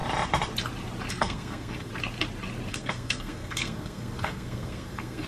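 Close-up eating of a Flamin' Hot Cheetos-crusted fried chicken wing: biting and chewing, with scattered sharp little crackles as the wing is pulled apart and eaten.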